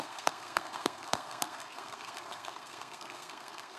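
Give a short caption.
Audience applauding.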